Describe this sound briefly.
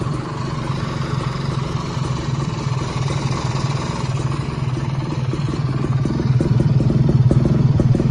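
Freshly rebuilt Kawasaki Ninja two-stroke engine running on its first start-up test. It idles steadily.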